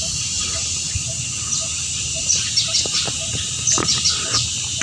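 Steady high-pitched drone of insects in the trees, with birds chirping in short calls that grow more frequent from about two seconds in.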